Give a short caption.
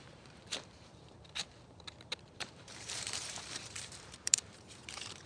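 A stick scraping and digging into loose soil and leaf litter to hollow out a fire pit, with scattered scratches and small twig snaps.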